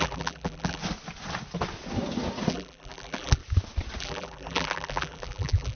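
Someone crawling over loose rock rubble in a low cave passage: irregular scraping, shuffling and knocks of rock and gear. A sharp knock about three and a half seconds in is the loudest.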